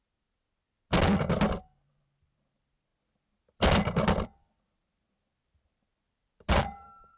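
Three shotgun shots about two and a half seconds apart, each a sharp blast that fades away within about a second.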